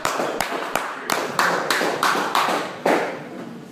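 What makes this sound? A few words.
applause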